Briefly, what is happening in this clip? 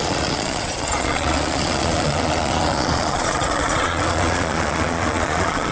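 Kirovets K-700 tractor's diesel engine running steadily at an even speed.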